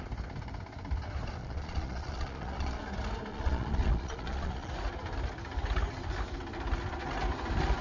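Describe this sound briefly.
Mahindra B-275 DI tractor's three-cylinder diesel engine running steadily, with a deep rumble.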